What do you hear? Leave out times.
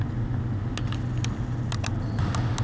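Basketball play on a hardwood court.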